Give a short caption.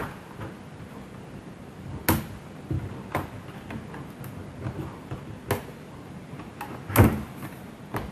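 Plastic retaining clips of an HP G72 laptop's top cover snapping loose as it is pried off the base with a plastic card. Irregular clicks and snaps.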